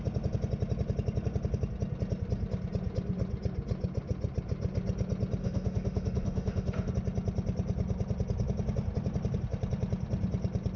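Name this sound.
tractor engine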